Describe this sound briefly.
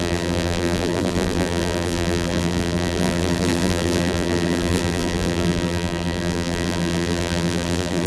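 Freight cars of a long train rolling past at a grade crossing: a steady rumble of steel wheels on the rails.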